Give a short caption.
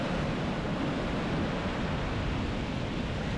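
Sea surf breaking and washing over the shallows, with wind buffeting the microphone in a steady, loud rush.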